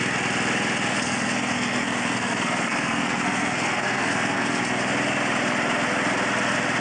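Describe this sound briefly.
Garden tractor's small engine running steadily as the tractor drives across the lawn.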